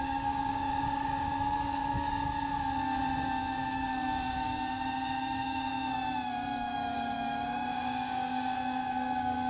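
DJI FPV drone's motors and propellers whining in flight, as heard over the drone's live audio feed. The pitch dips about two-thirds of the way through and climbs back near the end as the throttle changes.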